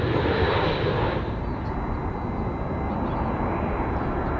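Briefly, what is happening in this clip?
Airbus A320-family jet airliners on final approach passing low overhead, one after another. Their engines make a steady deep rumble and hiss with a thin high whine, and sweeping whooshes rise and fall in pitch as each aircraft goes by.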